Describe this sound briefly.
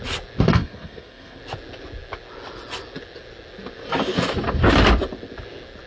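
Hands working on a TRS-80 Model 4 motherboard: small clicks and taps as a plug-in board is pressed into its socket.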